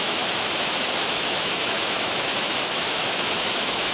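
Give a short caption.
Water from a fountain's jets pouring and splashing steadily into its basin, a constant even rush.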